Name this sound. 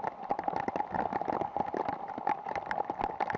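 rain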